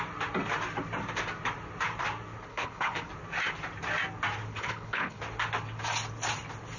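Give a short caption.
Irregular clicks and light knocks of hand tools on a wooden slab: a tape measure and pencil being handled while marking out a long plank.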